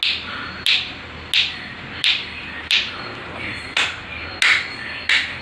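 Sharp hand claps, about ten in a steady rhythm roughly two-thirds of a second apart, triggering a sound-activated clap switch that toggles a light bulb on and off.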